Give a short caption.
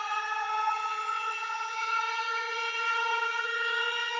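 A siren winding up.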